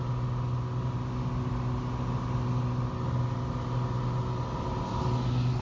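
Piper Saratoga PA32R-301T's turbocharged six-cylinder Lycoming engine and propeller running at takeoff power, heard from inside the cabin: a steady, loud drone with a strong low hum.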